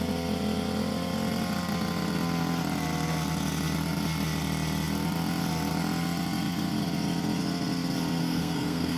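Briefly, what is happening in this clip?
Backpack brush cutter engine running, driving a nylon-line trimmer head.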